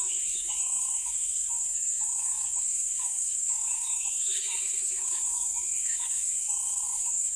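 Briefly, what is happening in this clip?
Crickets trilling in a steady, high, unbroken chorus.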